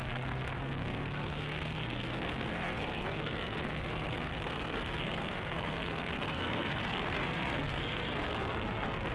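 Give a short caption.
Motorcycle engine running at track speed, its pitch climbing and dropping with the throttle, under a loud rush of wind on the onboard microphone.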